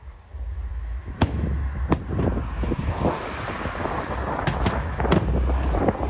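Firework shells bursting: several sharp bangs at irregular intervals, the loudest about one and a half seconds in, over a steady low rumble.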